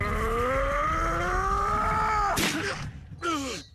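A long pained groan from an anime fight soundtrack: one drawn-out voice that rises and then sinks over about two and a half seconds above a low rumble. It is cut off by a sharp hit, with a short falling cry after it.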